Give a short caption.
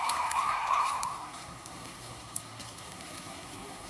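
Emergency vehicle siren in a fast, rapidly warbling yelp, growing louder as it approaches.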